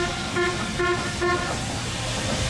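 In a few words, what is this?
traction engine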